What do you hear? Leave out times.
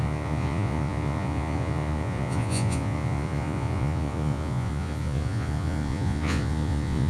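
Homemade magnet engine rig driven by a small 12 V electric motor, running steadily with its flywheels spinning: a continuous low mechanical hum, with a few faint clicks.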